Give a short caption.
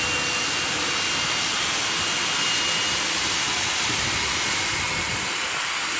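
Jet turbofan engine running steadily: a loud, even rushing noise with a faint, steady high-pitched whine.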